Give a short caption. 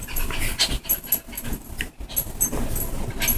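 Small Yorkshire terrier panting with quick, repeated breaths while humping a blanket.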